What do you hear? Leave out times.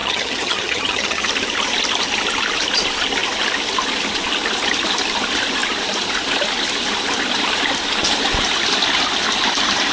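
Small, shallow brook running steadily over stones and grass.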